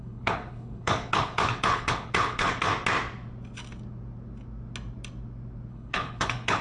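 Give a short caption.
Hammer tapping a screwdriver against the front sprocket nut's lock washer to bend its folded-over tab back out before the nut is undone.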